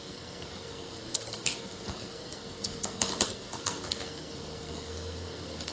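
Computer keyboard being typed on: faint, irregular key clicks in short runs, over a faint steady hum.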